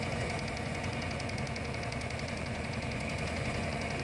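Bruce SGV-400 hydraulic vibratory hammer vibrating a steel sheet pile down into the ground: a loud, steady mechanical din with a fast, even rattle running through it.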